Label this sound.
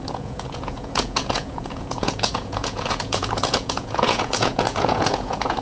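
plastic wrapping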